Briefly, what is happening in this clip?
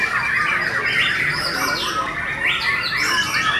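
Many caged canaries singing at once: a dense, continuous chorus of overlapping trills and chirps.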